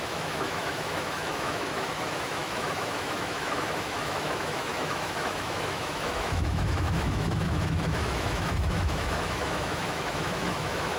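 Steady rain hissing down, with a low rumble of thunder that starts suddenly about six and a half seconds in and lasts two or three seconds.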